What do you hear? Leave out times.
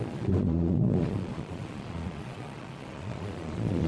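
Thunder rumbling over steady rain.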